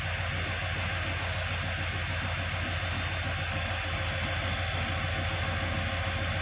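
Pakistan Railways HGMU-30 diesel-electric locomotive pulling a train away slowly, its engine working with a steady deep, evenly pulsing drone and a steady high whine over it.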